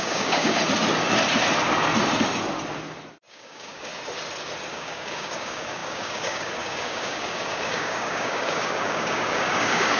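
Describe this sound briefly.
Sri Lankan diesel multiple unit (power set) running past close by. Its wheels clatter over rail joints and points, and brief high squeals come from the wheels.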